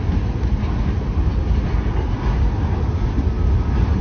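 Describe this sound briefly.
Freight train cars rolling past.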